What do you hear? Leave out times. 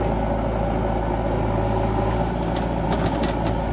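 Heavy diesel engine idling steadily, a low, even hum that holds the same pitch throughout.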